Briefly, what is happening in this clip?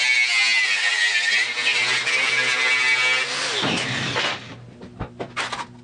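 Angle grinder grinding steel body panels, its pitch wavering as it bites under load; after a short pause a grinder cuts a clamped strip of sheet steel with a steady high whine.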